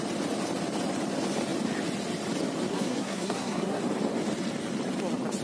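Steady, noisy rumble of a vehicle travelling along a dirt road, with wind buffeting the microphone.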